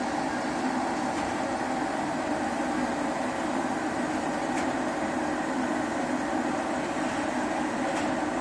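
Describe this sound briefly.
Corrugated-cardboard production line (corrugator) running.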